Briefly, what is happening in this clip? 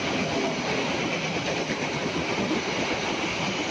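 Trains passing close by a station platform: a KRL electric commuter train rolls in, and a diesel locomotive hauling a parcel train runs through on the near track, with a loud steady rumble and wheel clatter.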